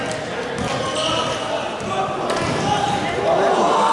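Indistinct chatter of many voices in a large gymnasium, with a few sharp knocks among it.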